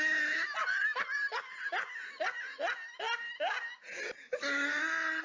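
A person laughing loudly: a long opening cry, then a run of short 'ha' bursts about three a second, and another long held cry near the end.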